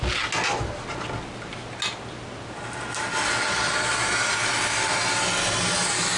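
A few light knocks as the board and ruler are handled, then a blade drawn along a ruler through board in one long, steady scraping stroke of about four seconds that grows slowly louder.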